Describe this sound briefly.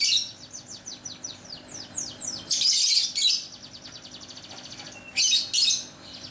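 Caged Fischer's lovebirds chattering.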